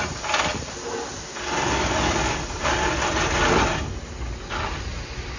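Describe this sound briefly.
Southern Railway S15 class 4-6-0 No. 825 pulling away under load: slow exhaust beats from the chimney over hissing steam from its open cylinder drain cocks.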